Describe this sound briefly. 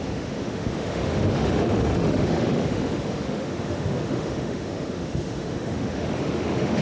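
Sea surf on a sandy beach with wind on the microphone.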